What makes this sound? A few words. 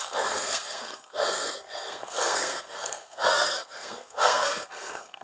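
breathing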